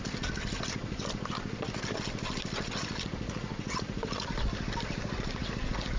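Metal spoon clicking and scraping against a metal bowl as a flour and egg batter is stirred, over a steady low motor drone.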